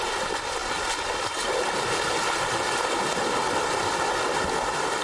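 Steady rush and splash of shallow river water as Asian elephants wade through it.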